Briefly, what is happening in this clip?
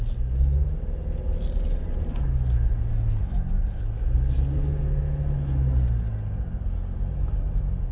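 Jeep Wrangler engine running as the vehicle creeps over a rough, icy track, with frequent knocks and rattles from tyres, suspension and cabin.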